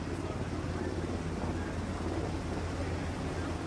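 A Navy H-60 Seahawk helicopter hovering close by, giving a steady low rotor drone with a rushing noise over it.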